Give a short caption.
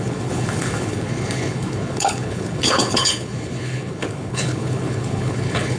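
Chapati sizzling in a little oil on a hot tawa.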